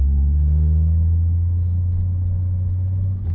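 Car engine and road noise heard inside a moving car through a dashcam microphone, a steady low drone. Near the end, sudden sharp clattering knocks cut in.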